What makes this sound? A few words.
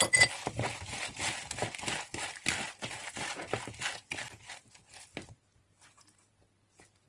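food preparation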